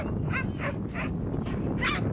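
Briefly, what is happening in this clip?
Working kelpie barking at sheep in a yard.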